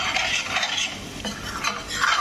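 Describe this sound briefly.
A spoon stirring and scraping chicken karahi around a stainless steel frying pan, in irregular strokes through the thick gravy.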